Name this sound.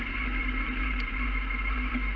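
motorcycle engine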